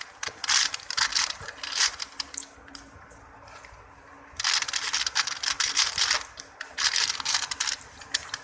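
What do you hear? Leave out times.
A 4x4 Rubik's cube being turned by hand while its edges are paired.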